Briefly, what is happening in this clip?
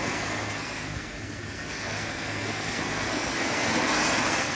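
Small sea waves breaking and washing up on a sandy shore.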